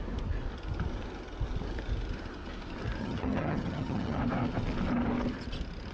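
E-mountain bike rattling and clattering down a steep, rough trail, with tyre noise over dirt and rocks. A few louder surges of rattle come about halfway through.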